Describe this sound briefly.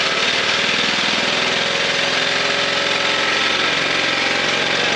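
Carburetted engine of the Thunderstorm Generator prototype, just started and running steadily at idle.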